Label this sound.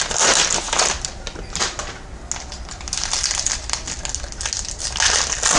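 plastic wrapper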